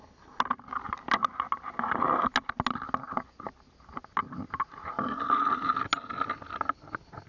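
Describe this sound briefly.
Stream water sloshing and gurgling around a camera held half-submerged at the surface of a shallow stony stream, in irregular surges with many sharp clicks and knocks.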